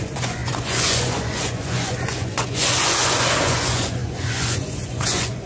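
Handfuls of coarse, gritty crumbled dirt scooped and poured back into a plastic tub, the grains rustling and hissing as they spill. The longest and loudest pour comes about two and a half seconds in.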